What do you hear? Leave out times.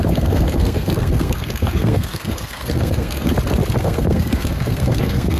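A large wooden-pallet bonfire burning with fireworks firing from it: a loud, steady rush of flame full of dense crackling.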